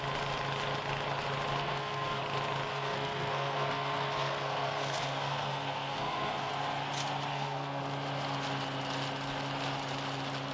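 Toro TimeMaster 30-inch walk-behind lawn mower's engine running steadily with an even hum while it mows and bags dry leaves.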